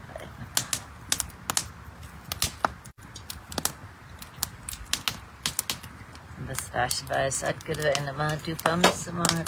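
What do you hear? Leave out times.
Wood fire crackling in a havan fire pit as it catches.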